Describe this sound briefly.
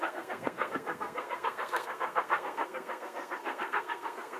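Steam locomotive 3642, a NSW 36 class 4-6-0, heard from a distance giving a fast, even run of exhaust beats as it hauls its train, the sound swelling and easing.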